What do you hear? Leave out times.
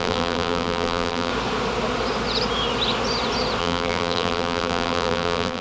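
A large mass of honey bees buzzing in a loud, steady hum as the relocated colony settles into its nuc box.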